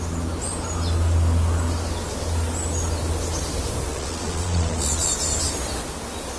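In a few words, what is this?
bird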